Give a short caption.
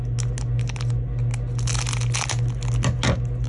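Small plastic bead bag crinkling and rustling as a pair of metal earrings is worked out of it, with scattered light clicks.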